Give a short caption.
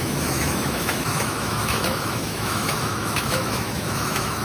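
Glass-pressing machine running in a glassworks.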